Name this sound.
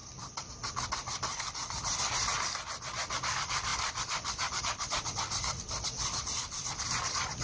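paintbrush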